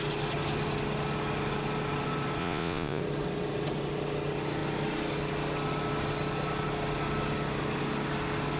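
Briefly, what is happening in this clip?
Engines of a mini skid steer and of a Swisher 44-inch rough-cut mower's Briggs & Stratton motor running together at a steady drone while the mower cuts through tall dry grass and brush.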